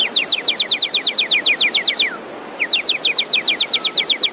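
Water-filled ceramic bird whistle blown in two warbling trills of quick falling chirps, about ten a second, with a short break about two seconds in.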